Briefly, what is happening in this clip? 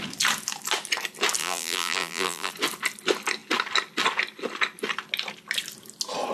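Close-miked eating of spicy bibimbap: a steady run of wet clicks and squishes.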